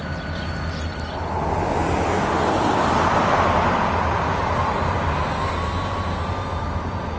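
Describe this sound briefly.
EMD GP35 diesel-electric locomotives running in a rail yard: a steady low engine drone.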